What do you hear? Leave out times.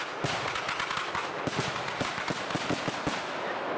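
Finale barrage of a large professional fireworks display.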